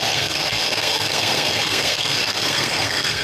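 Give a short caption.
Dampened wooden float rubbed back and forth over fresh Sika MonoTop 615 cement repair mortar, a steady gritty scraping. The mortar has begun to stiffen, and this floating flattens the thick repair coat ready for the thin finishing layer.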